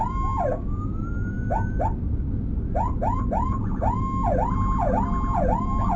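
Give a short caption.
Several emergency-vehicle sirens from a slow-moving police-escort and ambulance convoy sounding at once.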